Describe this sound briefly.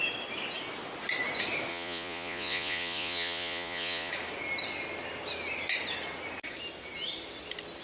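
Woodland birdsong: several birds chirping and trilling throughout, over a soft outdoor hiss, with a few sharp clicks scattered through.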